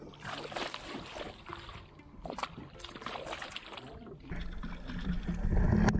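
Water splashing and trickling as a hooked rainbow trout thrashes at the surface and is scooped into a landing net. About two-thirds of the way in, a loud low rumble of water and handling noise starts close to the microphone.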